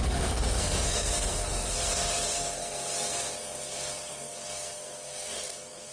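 Kärcher K7 pressure washer spraying: a steady hiss of the water jet that fades away gradually.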